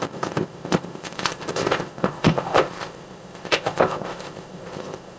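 Cardboard shipping box being opened by hand: a string of short tearing and rustling sounds from the box and its contents, the loudest about two and a half and four seconds in.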